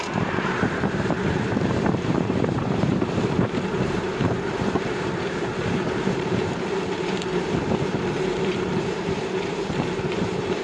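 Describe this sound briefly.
Wind buffeting a microphone on a moving bicycle, with a steady hum and rolling road noise, broken by a few sharp knocks.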